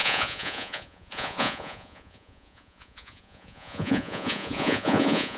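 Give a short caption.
Small hard objects clattering and clicking on a desktop as they are rummaged through and picked up, in two bursts of quick knocks with a short pause between.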